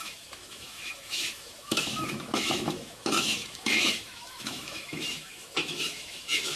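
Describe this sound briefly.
Metal utensil clinking and scraping against a pan in irregular strokes, as when stirring a batch of ginger jam.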